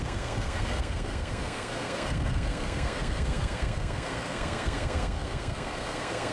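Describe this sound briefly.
Loud, steady rush of muddy floodwater surging through a channel and pouring over a sheet-pile wall, with wind buffeting the microphone now and then.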